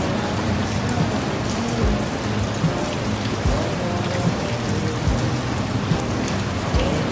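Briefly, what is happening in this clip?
Steady rain, an even hiss.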